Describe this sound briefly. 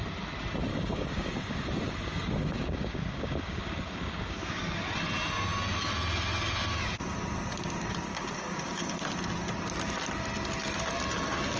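An overturned SUV is winched over from its roof onto its side by a tow truck's cable, with crunching, cracking and scraping of metal and glass against the pavement.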